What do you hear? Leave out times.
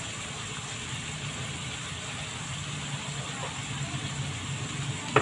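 Shrimp and clams sizzling steadily in a pan over a gas burner, over a low steady hum, with a few sharp clicks.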